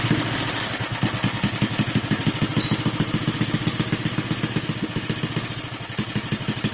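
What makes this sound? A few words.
small engine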